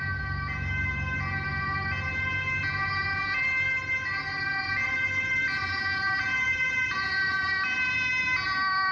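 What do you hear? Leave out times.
Ambulance two-tone siren alternating high and low.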